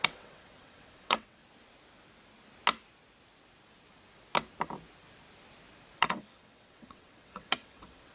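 A series of short, sharp clicks and taps over a faint room hiss. They come singly about a second apart at first, then more often and in quick pairs or small clusters in the second half.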